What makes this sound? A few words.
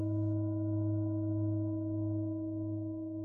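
singing bowl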